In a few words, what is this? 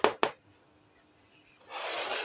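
plastic toy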